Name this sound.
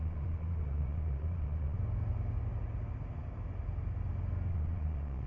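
diesel locomotive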